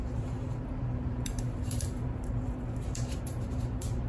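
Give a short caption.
Steady low machine hum with a handful of light, sharp clicks and snips.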